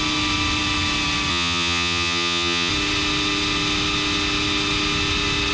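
The GEPRC Cinelog 35 cinewhoop's brushless motors and ducted propellers whining at a steady, unchanging pitch, recorded on board by the drone's GoPro, with a rushing noise underneath.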